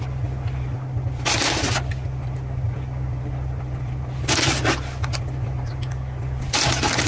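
Three short rustles as pinches of grated cheese are picked up and sprinkled onto sauced bread slices, over a faint steady low hum.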